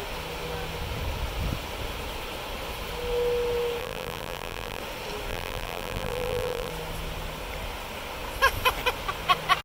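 Wind rumbling on the microphone over a steady outdoor hiss, with two short faint hums about three seconds apart and a quick run of short high chirps near the end.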